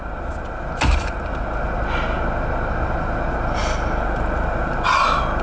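Steady low hum of a car running, heard from inside the cabin, with one sharp click about a second in and a brief soft noise near the end.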